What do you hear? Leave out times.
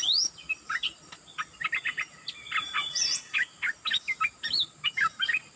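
Stripe-throated bulbuls calling, a caged decoy and a wild territorial bird answering each other in rapid short chirps and chatter.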